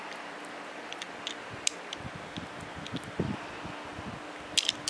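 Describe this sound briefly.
Small plastic clicks and taps from a Shift Car toy being handled.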